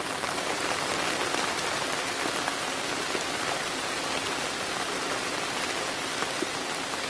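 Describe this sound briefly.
Steady rain falling: an even hiss with many small scattered drop ticks, unchanging throughout.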